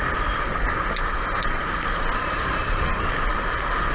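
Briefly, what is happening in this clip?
Kiteboard planing across lake water: a steady rush of water and spray, with wind buffeting the microphone.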